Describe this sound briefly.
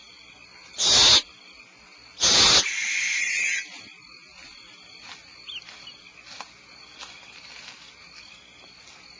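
Barn owl giving two harsh, hissing screeches.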